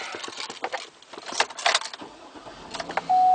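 Keys jangling at the ignition of a 2007 Cadillac Escalade, then its V8 starting with a low rumble about two and a half seconds in. A steady single tone begins near the end.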